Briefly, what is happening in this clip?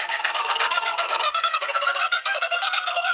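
Laughing kookaburra giving its laughing territorial call: a long, rolling run of rapid cackling hoots.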